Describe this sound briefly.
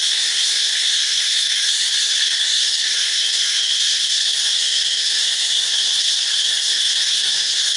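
Insect chorus in a dry forest: a steady, high-pitched shrill drone that holds an even level without pause.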